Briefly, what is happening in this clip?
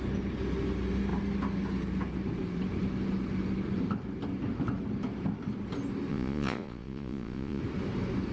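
Kobelco SK200 hydraulic excavator's diesel engine running steadily under working load while it digs and swings, its note shifting as the load changes. Three sharp knocks are spread through it.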